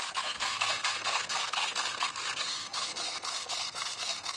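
Micro servos of a small RC jet's thrust-vectoring nozzles buzzing as they drive the nozzles back and forth, in quick, evenly repeated strokes of about seven a second.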